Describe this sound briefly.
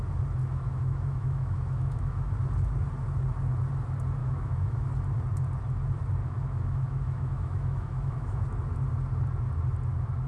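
Steady low drone of a car cruising on a highway, heard from inside the cabin: tyre and road rumble with engine noise, and a few faint ticks above it.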